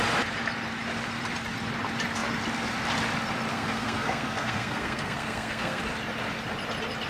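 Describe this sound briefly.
Valtra S374 tractor's six-cylinder diesel engine running steadily under load as it pulls two tipper trailers, with the trailers rattling.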